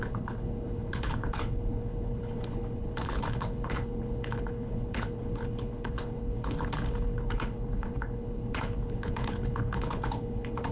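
Typing on a computer keyboard: irregular runs of quick keystrokes broken by short pauses.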